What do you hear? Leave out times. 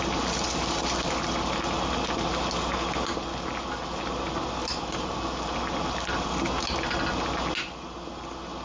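Doenjang jjigae (soybean-paste stew) bubbling in a glass pot.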